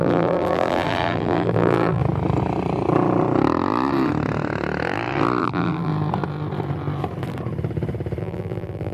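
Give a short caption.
Quad ATV engines revving, pitch rising and falling as the riders power up and across a sand hill.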